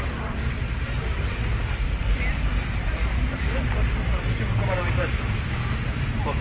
Fair at Park Nitribitta, Krynica-Zdrój, Polska - (653 BI) walk around fair
Binaural walk around fair at Park Nitribitta at Sunday around noon.
Recorded with DPA 4560 on Sound Devices MixPre6 II.
powiat nowosądecki, województwo małopolskie, Polska, 26 July 2020